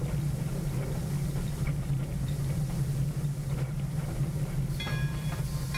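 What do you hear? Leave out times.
Pere Marquette 1225, a Lima 2-8-4 Berkshire steam locomotive, running along the line, heard from its front end with a steady low rumble.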